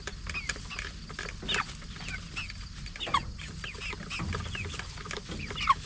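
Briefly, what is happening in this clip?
A flock of 44-day-old Cornish Cross broiler chickens clucking and chirping, with many short calls overlapping throughout.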